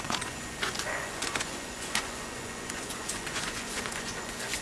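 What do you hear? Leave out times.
Light, irregular scratchy clicks of sugar gliders' claws scrabbling over fabric couch upholstery, over a faint steady hiss.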